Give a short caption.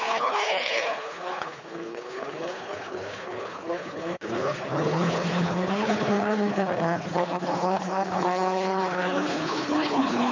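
Drift cars sliding through a tight bend one after another, engines revved hard with the pitch rising and falling as the throttle is worked, over tyre squeal and skidding.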